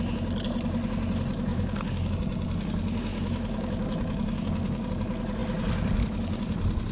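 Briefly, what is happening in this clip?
Solo skiff's outboard motor idling at low throttle with a few sharp clicks.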